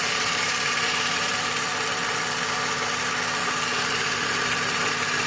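Game-bird plucking machine running with a steady hum, its rubber plucking discs spinning, with a bird pressed against them to strip the feathers.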